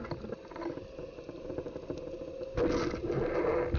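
Muffled underwater noise picked up through an action camera's waterproof housing: water rushing past and the housing rubbing and knocking, with a louder surge of rushing noise near the end.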